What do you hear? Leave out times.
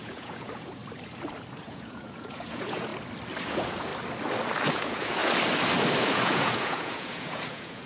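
Harbour ambience: a steady hiss of wind and lapping water with no clear tones.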